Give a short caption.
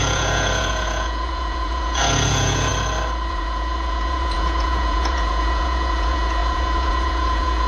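Milling machine spindle driving a 12 mm roughing end mill through cast iron: a steady machining whine with several high ringing tones.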